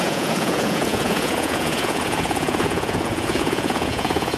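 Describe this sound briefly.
Fairchild Republic A-10 Thunderbolt II's twin TF34 turbofan engines whining as it flies past, the whine falling in pitch with each pass, several times over with abrupt changes between passes.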